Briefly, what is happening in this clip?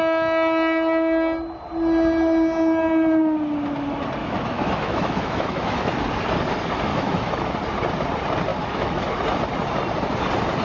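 Horn of a WAP-5 electric locomotive blowing two long blasts.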